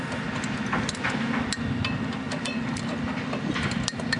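Flat screwdriver working against the metal of a 2005 Cadillac DeVille's front brake caliper and bracket, giving irregular sharp metallic clicks and taps over a steady low hum.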